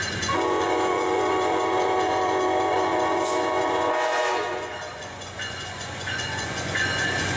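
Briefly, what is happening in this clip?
A passenger locomotive's air horn sounds the grade-crossing warning, long, long, short, long, while the crossing bell rings underneath.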